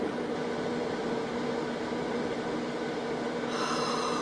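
Blizzard wind of hurricane strength blowing steadily against an RV, heard from inside the cabin, with a steady low hum underneath and a faint whistle coming in near the end. The gusts are strong enough to rock the RV and lift its tires off the ground.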